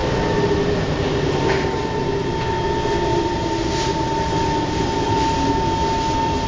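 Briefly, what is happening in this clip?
Inside an SMRT C151 metro train slowing into its terminus: a steady rumble of wheels on rail with clatter, and running tones that fall slowly in pitch as it decelerates.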